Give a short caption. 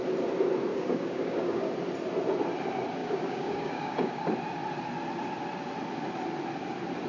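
Kaohsiung MRT Red Line electric metro train running at speed on elevated track, heard from inside the car: a steady rumble of wheels on rail mixed with the hum of the motors, with occasional clicks.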